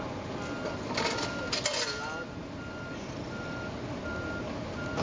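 Vehicle backup alarm beeping in a steady rhythm, about one short beep every three-quarters of a second, the sign of a truck reversing, with a few brief clatters early in the run of beeps.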